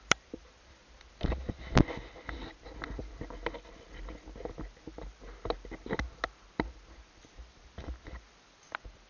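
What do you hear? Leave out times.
Rustling and knocking close to the microphone.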